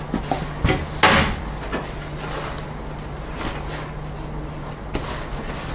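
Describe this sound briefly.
A large cylindrical cardboard printer box being handled and tipped over on a table.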